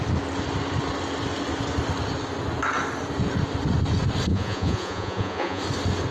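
Tomato puree poured into a pan of frying masala, a small bowl set down on the counter with a clink about two and a half seconds in, then a wooden spatula stirring and knocking in the pan, over a steady background whir.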